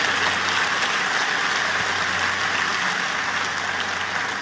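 Audience applauding in a large hall, a steady crackle of clapping that slowly fades toward the end.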